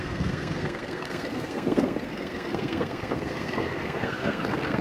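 Hennessey VelociRaptor 600 (2017 Ford Raptor) with its twin-turbo 3.5-litre V6 running steadily through an aftermarket exhaust. The exhaust note is deep and almost sounds like a V8.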